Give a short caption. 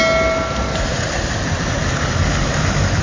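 Steady low rumble of strong wind on the microphone.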